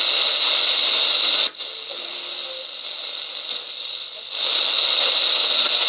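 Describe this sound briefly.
Shortwave radio receiver, modified to cover up to 29 MHz, giving loud steady static hiss through its small loudspeaker while it is tuned.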